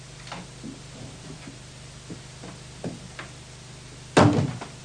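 A few light clicks and knocks of small objects being handled at a dressing table, then one loud, sharp knock about four seconds in, over a steady low electrical hum.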